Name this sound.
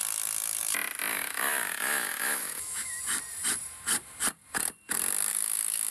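power drill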